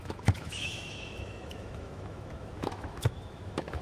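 Tennis rally on a hard court: sharp knocks of racket strikes and ball bounces, several in quick succession, with a shoe squeak about a second in.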